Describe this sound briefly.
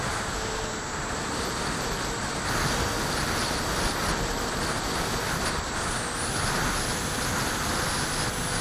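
Wind buffeting the onboard camera of a HobbyKing Skyfun foam model plane in flight, with the faint steady whine of its electric motor and propeller underneath.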